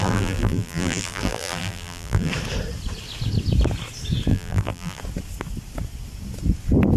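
Footsteps on a sandy path, short sharp scuffs and crunches, over a steady low rumble of wind on the microphone, with a louder stretch of rumble near the end.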